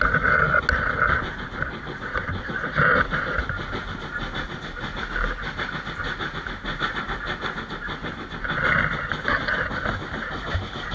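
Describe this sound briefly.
Steam-hauled passenger train on the move, heard from an open carriage window: a steady rumble and rush of wheels on track and air, with uneven louder surges and a few sharp clicks.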